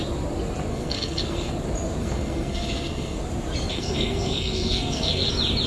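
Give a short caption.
Birds chirping and singing over steady outdoor background noise.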